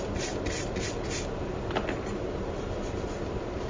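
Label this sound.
brush scrubbing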